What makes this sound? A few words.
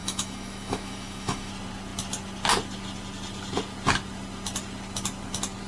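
computer mouse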